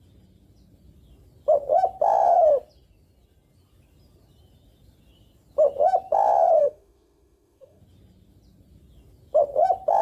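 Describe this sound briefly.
Female spotted dove cooing to call a male.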